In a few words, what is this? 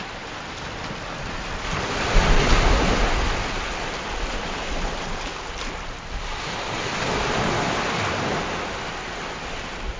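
sea waves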